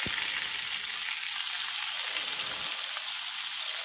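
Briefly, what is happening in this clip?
Salmon fillets frying in hot butter in a pan, a steady sizzling hiss as the fillets are laid in to sear.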